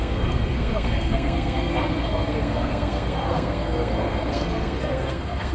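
JCB backhoe loader's diesel engine running steadily, with people talking faintly in the background.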